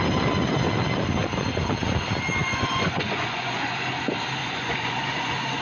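Band sawmill blade sawing through a large red meranti log with a dense, grinding rasp. About three seconds in, the blade clears the end of the log and the cutting noise drops away, leaving the saw running free with a steady low hum and one short click.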